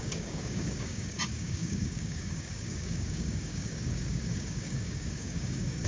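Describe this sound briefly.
Steady low rumbling background noise, with a few light metallic clinks of a spoon against a metal bowl.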